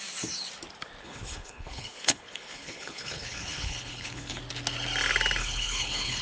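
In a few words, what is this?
trolling motor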